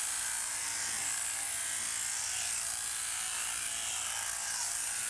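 Electric sheep-shearing handpiece on an overhead drive running, its cutter driving across the comb through the fleece on a long blow: a steady buzz that starts abruptly and stops near the end.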